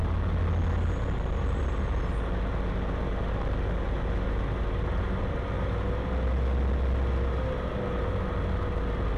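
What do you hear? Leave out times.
City transit bus running, heard from inside the passenger cabin.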